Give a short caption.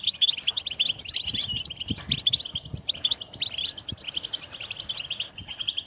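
European goldfinches singing: a dense, unbroken run of fast, high-pitched twittering and chattering trills.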